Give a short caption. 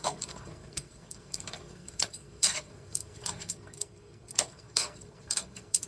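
Metal tongs clinking and scraping against a metal wok as pork chops and potatoes are turned, many separate sharp clinks, over the steady bubbling of the simmering broth.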